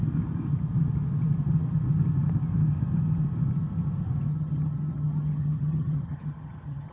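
Webasto Thermo Top V diesel water heater running: a steady low rumble from its combustion fan and burner, which drops away sharply about six seconds in.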